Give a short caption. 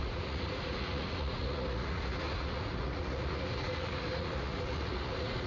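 Jet aircraft running on the airport ramp.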